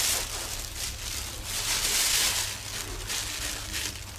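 Plastic bag rustling and crinkling in short bursts, one near the start and a louder one about two seconds in.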